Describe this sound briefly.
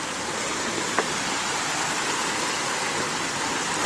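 Shallow creek water running steadily over rocks, with a few faint ticks scattered through it.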